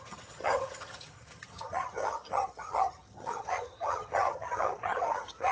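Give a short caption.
A pack of dogs barking and yipping excitedly.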